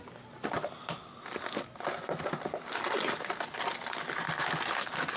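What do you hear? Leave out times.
Foil Cardfight!! Vanguard Revival Collection booster packs crinkling as they are handled and torn open.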